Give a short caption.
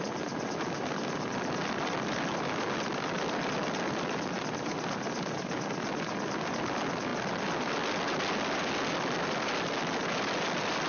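Loud, steady engine and wind noise inside a small aircraft in flight.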